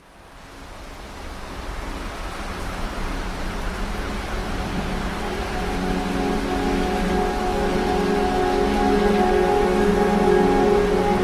Soundscapes > Urban
Urban Hell
Slow, lush title track, rainy city with sirens, etc.
rain, urban, atmosphere, cops, riot, city